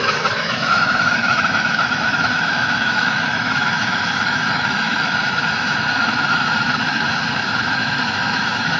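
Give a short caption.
Handheld gas blowtorch burning steadily with a loud hiss and a steady whistling tone as it heats an aluminium refrigerator cooling coil for soldering.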